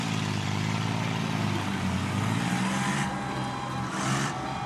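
Combine harvester engines running and revving, their pitch rising and falling as the combines maneuver in a derby arena, with a couple of short bursts of hissing noise a little past halfway.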